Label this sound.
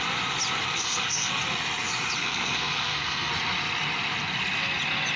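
windrower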